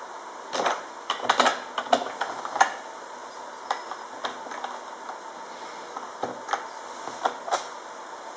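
Typing on a laptop keyboard: two irregular runs of keystroke clicks, a command being typed into a terminal.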